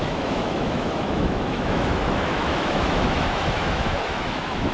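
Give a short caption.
Atlantic surf breaking and washing in over the shallows, a steady rushing hiss, with wind buffeting the microphone in a gusting low rumble.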